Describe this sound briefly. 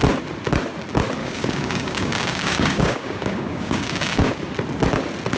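Fireworks display.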